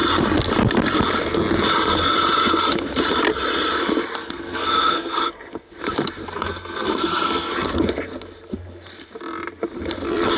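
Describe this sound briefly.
Mountain bike rolling down a muddy, rooty forest trail: steady tyre and drivetrain noise with frequent knocks and rattles from bumps, dropping away briefly a few times.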